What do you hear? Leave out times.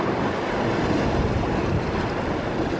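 Sea waves washing against a rocky shore, with wind buffeting the microphone.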